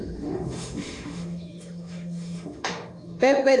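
Plates and a serving spoon clinking against a steel pot as food is dished out, with a sharp clink just before the last second. A person's voice comes in loudly near the end.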